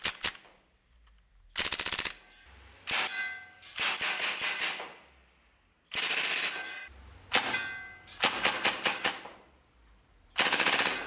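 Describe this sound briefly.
Marzen Ingram M11 gas blowback airsoft submachine gun firing rapid strings of shots, its bolt cycling with each shot, while the steel target plates ring as the BBs hit them.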